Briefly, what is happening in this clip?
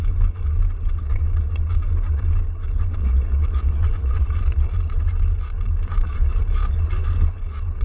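Steady low rumble of wind and road vibration on a handlebar-mounted camera while riding a bicycle along a paved street, with a few sharp clicks.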